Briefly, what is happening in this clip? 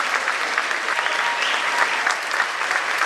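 Concert audience applauding steadily and at length, with a few voices calling out from the crowd.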